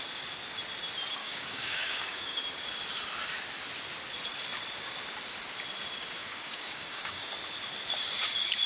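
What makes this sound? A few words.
howler monkey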